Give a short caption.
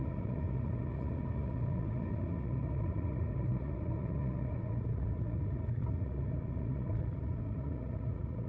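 Car engine and road noise while driving.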